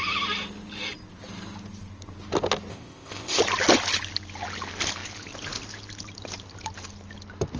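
A hooked pike splashing at the surface beside an inflatable boat as it is scooped up in a landing net, with water sloshing and trickling off the net. The loudest splashes come about two and a half to three and a half seconds in.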